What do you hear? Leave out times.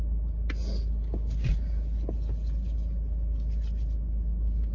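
Steady low rumble inside a car cabin, with a few faint clicks and rubbing sounds as hand sanitizer is applied and rubbed into the hands.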